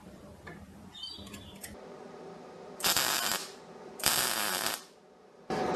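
Two short bursts of MIG welding arc crackle, tack welds joining a steel nail to a steel flat bar, a little over a second apart. They follow faint clicks of the metal pieces being handled. Near the end a steady hum starts abruptly.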